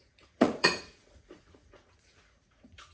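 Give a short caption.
Two people eating glass-noodle japchae: noodles slurped and chewed, with chopsticks clinking against ceramic bowls.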